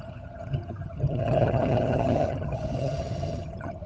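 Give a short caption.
Scuba diver breathing through a regulator underwater.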